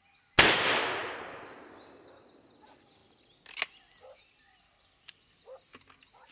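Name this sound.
rifle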